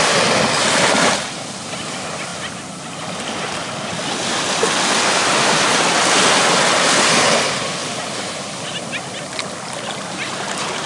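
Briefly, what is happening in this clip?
Small waves breaking and washing up on a sandy beach.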